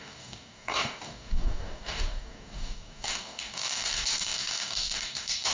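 A single knock about a second in, then a foil trading-card booster-pack wrapper crinkling as it is handled and opened, loudest near the end.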